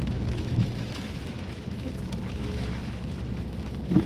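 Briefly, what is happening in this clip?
Rain falling on a moving car with low road and engine rumble, heard from inside the cabin, with a few sharp ticks.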